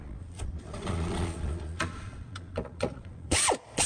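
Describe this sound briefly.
Pneumatic air ratchet running in a belt tensioner bolt.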